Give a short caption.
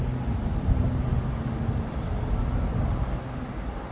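City street traffic.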